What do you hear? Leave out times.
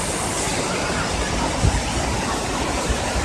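Shaki waterfall's broad cascade pouring over rock: a steady, dense rushing of falling water.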